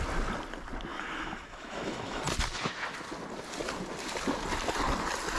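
A single sharp shotgun shot about two seconds in, over steady sloshing of water and rustling in the marsh.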